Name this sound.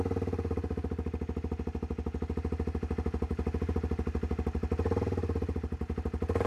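motorcycle engine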